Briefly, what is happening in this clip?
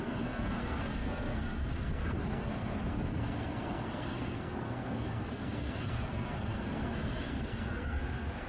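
Freight train of CN covered hopper cars rolling past at a level crossing: a steady, loud rumble of steel wheels on rail, with occasional clanks and brief faint squeals.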